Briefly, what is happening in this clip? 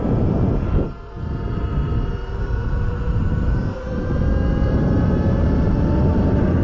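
Surron X electric dirt bike's motor whining while riding.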